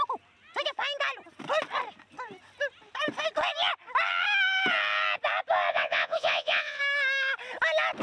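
High-pitched voices talking and shouting, with a long drawn-out wail about three and a half seconds in and another held cry near the end.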